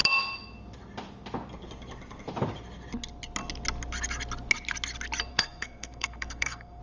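A fork beating eggs in a bowl: quick, regular clicks of the fork against the bowl, about six a second, growing dense from about three seconds in. It opens with a single ringing clink.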